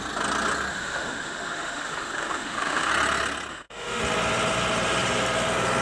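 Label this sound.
truck engine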